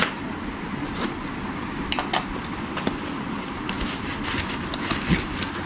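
Paper padded mailer being handled and pulled open, with scattered sharp crackles and rustles of the paper over a steady background rumble.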